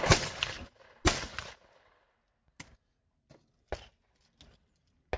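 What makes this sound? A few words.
shotgun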